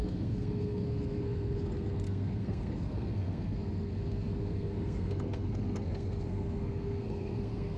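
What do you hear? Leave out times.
Cabin noise of an easyJet Airbus A320-family jet rolling out on the runway after touchdown, ground spoilers up: a steady loud rumble with an engine tone that falls slowly as the aircraft slows.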